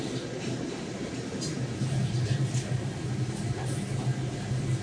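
Kitchen room noise: a steady low hum that swells slightly about two seconds in, with a few faint light clicks, as from a knife touching the wooden cutting board.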